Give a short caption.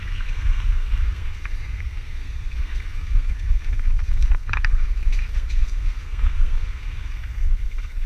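Mountain bike riding down a dirt trail: wind rumbling steadily on the microphone, with scattered sharp clicks and rattles from the bike over rough ground.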